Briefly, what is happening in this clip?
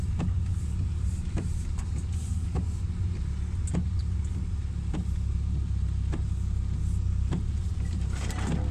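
Lada Niva engine running steadily at low speed, heard from inside the cabin as it crawls along a rough off-road track.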